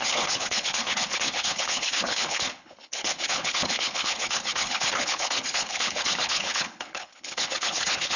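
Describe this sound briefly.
Red carrots being grated on a stainless-steel box grater.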